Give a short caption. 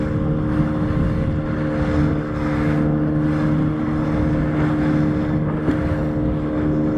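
Outboard motor of an inflatable boat running at a steady speed, a constant unchanging engine hum, with wind buffeting the microphone and water rushing along the hull.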